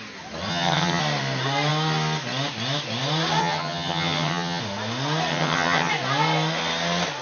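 Two-stroke chainsaw revved hard over and over, its pitch climbing to full throttle, holding, then dropping back, as it cuts wood. It stops shortly before the end.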